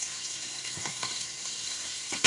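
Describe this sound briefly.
Ribeye steak pieces sizzling in a frying pan, with a silicone spatula stirring shell pasta and cheese sauce in a metal saucepan, making small clicks and scrapes.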